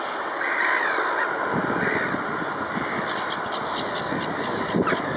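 Black-headed gulls and jackdaws calling, many short calls overlapping. A single brief thump about four and a half seconds in.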